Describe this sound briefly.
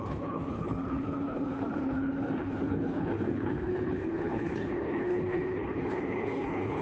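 Tokyu 8500 series electric train heard from inside the car: a steady rumble.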